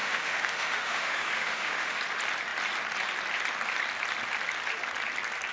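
Large theatre audience applauding steadily, a dense even clapping that eases slightly near the end.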